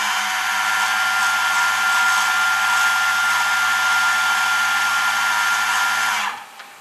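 Rollback tow truck's hydraulic winch system running: a steady hiss and whine over a low hum. It cuts off suddenly near the end.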